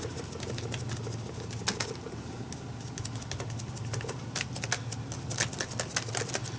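Foam sponge dabbing paint through a plastic stencil onto a paper journal page: quick, irregular soft taps, with a steady low hum underneath.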